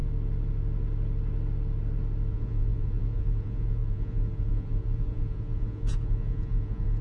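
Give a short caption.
A crane's engine idling steadily, a constant low hum heard from inside the operator's cab.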